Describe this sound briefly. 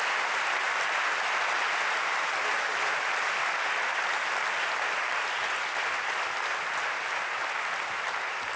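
A large audience applauding steadily.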